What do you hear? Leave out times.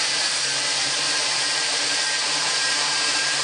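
Angle grinder with a thin cutting disc running steadily under load as it cuts through a metal threaded rod, a continuous high grinding hiss over the motor's hum.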